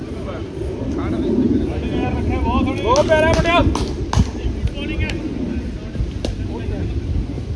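Distant players shouting on a cricket field, one voice rising in a long call in the middle, with a few sharp clicks around it and a steady low rumble on the microphone.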